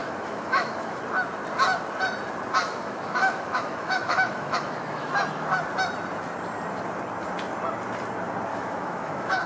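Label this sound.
bird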